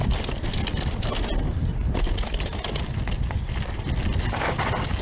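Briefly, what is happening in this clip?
Rockrider 540S mountain bike descending a dirt forest trail at speed: wind buffeting the camera's microphone, tyres rolling over dirt and roots, and the bike's chain and frame rattling over the bumps.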